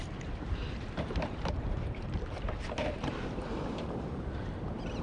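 Wind rumbling on the microphone, with a few short sharp knocks about a second and a half and three seconds in.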